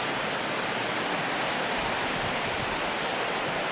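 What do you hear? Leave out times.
A mountain river rushing over its stony bed: a steady, unbroken hiss of flowing water.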